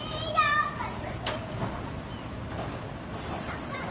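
A child's high voice calling out briefly near the start, then one sharp click about one and a half seconds in, over a steady low background hum.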